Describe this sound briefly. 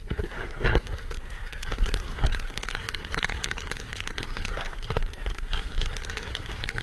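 Wind rumbling on a GoPro camera.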